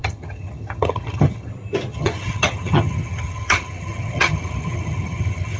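Kitchen handling noises: light clicks and knocks as a plastic cooking-oil bottle is handled and put down beside the wok, with a dull knock about two and a half seconds in and then two sharp clicks.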